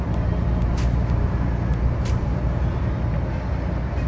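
Scania truck's diesel engine and tyres, a steady low drone of the loaded truck under way. A sharp click sounds roughly every second or two.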